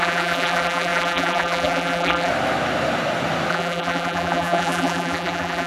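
Scania R650 V8 heavy truck pulling away with a loaded low-loader trailer: a steady engine and tyre rumble that fades gradually as it recedes. There is one brief click about three-quarters of the way through.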